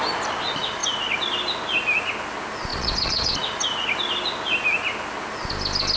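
Songbirds singing over a steady outdoor background hiss: short phrases of quick high notes that step down in pitch, repeated several times. The sound cuts off abruptly near the end.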